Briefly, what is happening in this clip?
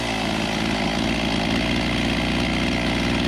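Husqvarna 257 two-stroke chainsaw engine being blipped to full throttle while its high-speed (H) carburettor jet is tuned.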